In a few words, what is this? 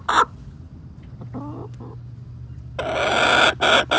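chicken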